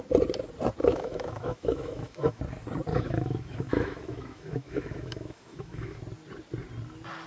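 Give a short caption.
Lions growling at a kudu kill: a low, rough, pulsing growl with short sharp sounds scattered through it.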